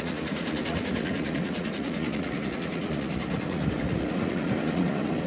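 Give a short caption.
Rake of vintage Pullman coaches rolling past beneath a bridge: a steady rumble with the clickety-clack of wheels on the rails.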